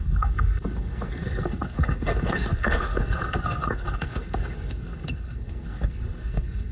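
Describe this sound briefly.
Light clicks and knocks of a spin-on oil filter being handled and threaded onto its mount by a gloved hand.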